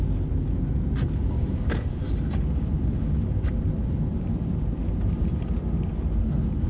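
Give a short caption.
Steady low rumble of tyre and engine noise from a Mercedes-Benz car driving on the road, heard inside the cabin.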